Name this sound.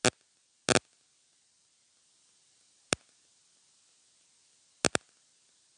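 static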